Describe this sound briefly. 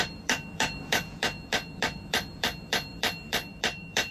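Hammer driving a toothed strip of saw-blade steel as a wedge into the top of a wooden axe handle.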